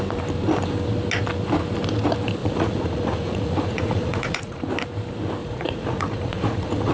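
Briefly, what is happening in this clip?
Close-miked biting and crunchy chewing of an Oreo ice cream dessert with cookie pieces.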